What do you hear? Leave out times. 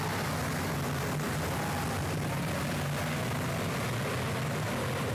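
Race car engines running loud and steady, a constant rumble with faint engine pitches rising and falling as the cars speed up and slow down around the figure-eight track.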